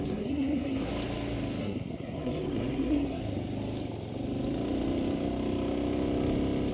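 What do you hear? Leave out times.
Off-road vehicle engine running under way, its pitch rising and falling again and again as the throttle is worked, with a brief knock or two.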